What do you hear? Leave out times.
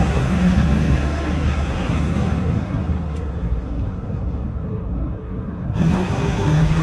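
Car cabin noise while driving at highway speed: a steady low engine and road drone with tyre hiss.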